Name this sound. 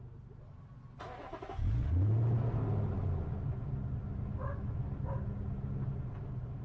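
truck engine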